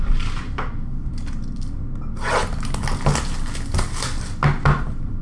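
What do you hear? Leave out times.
Packaging of a hockey card box being torn open and handled: irregular rustling, tearing and crinkling.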